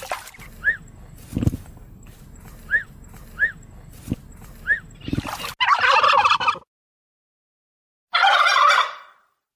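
A male turkey (tom), strutting with its tail fanned, gobbles twice: two loud, rapid rattling calls, each about a second long, some two and a half seconds apart. Before them come a few faint short chirps and soft thumps.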